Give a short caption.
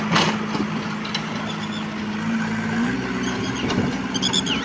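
JCB 3DX backhoe loader's diesel engine running under load as the front bucket pushes loose soil.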